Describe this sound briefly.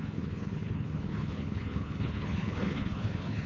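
A motor running steadily: a low, evenly pulsing hum.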